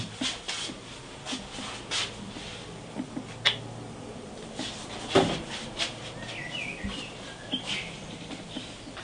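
Steady low hum of room tone with scattered knocks and handling clicks as a plastic deodorant stick is picked up and carried, the sharpest two about halfway through. Near the end come a few short bird-like chirps.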